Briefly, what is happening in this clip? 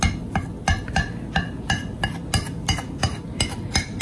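Chef's knife chopping soft canned jackfruit on a stone cutting board.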